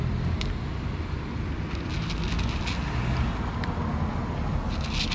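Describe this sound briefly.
Cats crunching dry kibble: quick, small, crisp crackles in clusters over a steady low background rumble.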